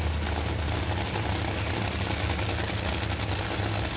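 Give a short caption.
Two Top Fuel dragsters' supercharged nitromethane V8 engines idling at the starting line with a loud, rough crackle.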